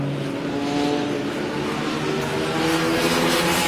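Several motorcycle engines accelerating hard along a race-track straight. Their pitch climbs and drops back as they shift up through the gears, and the sound swells as a bike draws closer near the end.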